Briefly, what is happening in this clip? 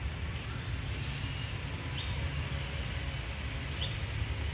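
Steady low outdoor background rumble.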